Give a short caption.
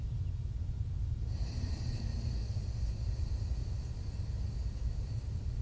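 Slow, faint breathing through one nostril at a time during alternate nostril breathing (nadi shodhana).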